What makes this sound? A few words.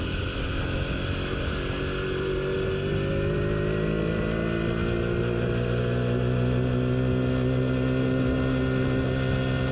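motorbike engine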